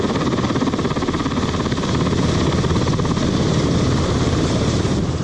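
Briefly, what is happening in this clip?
UH-60 Black Hawk helicopter hovering overhead with a sling load, its rotor chop and engine noise loud and steady.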